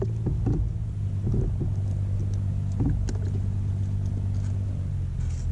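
Boat engine running steadily, a constant low hum, with a few light clicks and knocks from handling fish and tackle on the deck.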